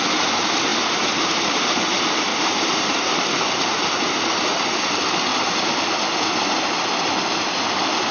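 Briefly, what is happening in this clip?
Small waterfall and shallow rocky stream running, a steady rush of water.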